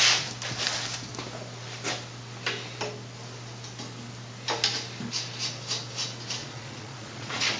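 Hand-tool work on a cast-iron sewing-machine treadle base: a scrape just after the start, then scattered metal clicks and a quick run of light ticks midway as a wrench works the frame's nuts, over a steady low hum.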